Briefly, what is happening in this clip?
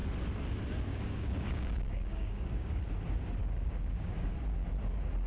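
Steady roar inside the cabin of a skydiving jump plane in flight: engine noise mixed with the rush of air through the open jump door, with wind buffeting the microphone.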